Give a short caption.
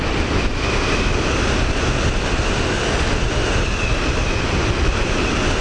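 Loud, steady rush of airflow and wind buffeting on the onboard camera of a radio-controlled glider in flight.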